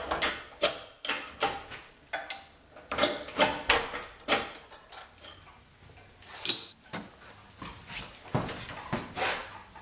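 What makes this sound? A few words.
machinery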